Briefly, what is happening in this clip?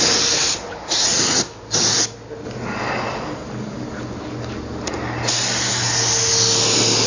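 LVLP spray gun (R500) atomising clear coat with compressed air: a series of hissing spray passes.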